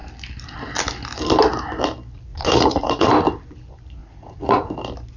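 Cooked lobster tail being pulled apart by hand: the shell crackles and the meat tears in a few short crunchy bursts.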